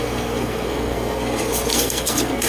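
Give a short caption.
Bubble-wrap plastic crinkling and crackling in short scattered bursts as bubble-wrapped boxes are handled, over a steady hum.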